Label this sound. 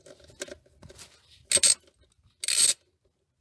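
ratchet wrench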